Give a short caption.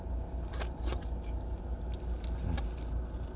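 Steady low rumble of a car cabin, with scattered crinkles and clicks of aluminium foil wrappers being handled while eating.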